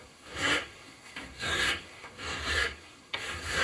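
Hand file worked across a metal piece clamped in a bench vise: four strokes, about one a second.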